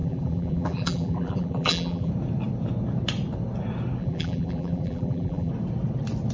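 A person chewing food close to the microphone: soft mouth sounds with a few scattered wet clicks, the sharpest about one and a half seconds in, over a steady low hum.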